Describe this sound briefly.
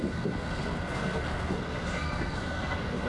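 Passenger train running at speed, heard from inside the car: a steady rumble of wheels on the rails with a faint, constant whine.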